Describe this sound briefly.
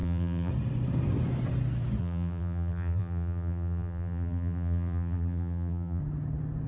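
Car engine and tyre noise heard from inside the cabin.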